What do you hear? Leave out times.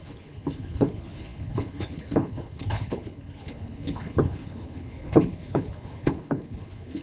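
A large curved fishmonger's knife chopping a fish into pieces on a wooden log chopping block.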